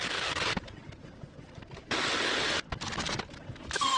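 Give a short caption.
Cordless jigsaw cutting a piece of wood in several short bursts, starting and stopping.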